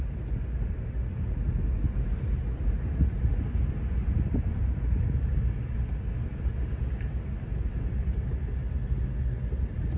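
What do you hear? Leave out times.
Car driving along a road, heard from inside the cabin: a steady low rumble of engine and road noise.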